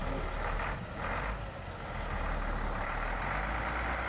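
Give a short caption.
Caterpillar 3306 inline-six diesel engine of a 1997 Ford Louisville dump truck idling steadily.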